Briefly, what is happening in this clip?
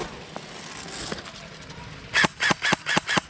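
Scuffling movement.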